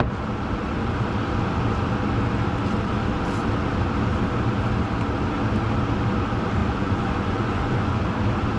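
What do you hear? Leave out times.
Steady running noise of a vehicle, engine hum and rushing road noise.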